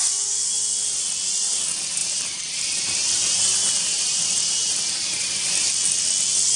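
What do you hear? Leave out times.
Motorised grass trimmer running at a high whine over a loud hiss, its pitch dipping and recovering again and again as it bites into the grass.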